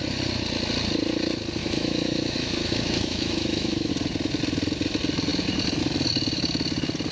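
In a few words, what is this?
dirt bike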